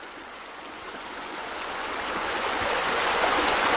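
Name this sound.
running water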